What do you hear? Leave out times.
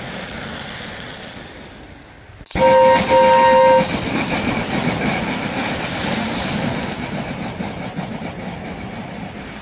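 Tri-ang/Hornby OO-gauge Hall class model locomotive and coaches running along the layout's track with a steady rolling rattle.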